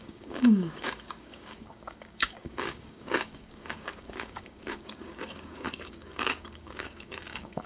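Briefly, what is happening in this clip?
Close-miked mukbang eating: wet chewing, lip smacks and small crunches of sauce-coated food, with many sharp clicks throughout.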